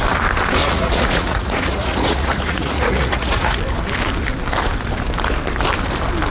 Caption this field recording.
(binaural) steps of tourists on a crushed limestone make a crunching sound. it's a very distinct sound for the Acropolis. a woman goes over the rope in the restricted area and gets spotted by one of the guards. (sony d50 + luhd pm-01bin)